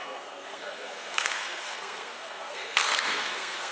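Ice rink with a steady murmur of spectators and faint voices. Two short hissing scrapes of hockey skate blades on the ice cut through, a brief one about one and a half seconds in and a louder, longer one near the end.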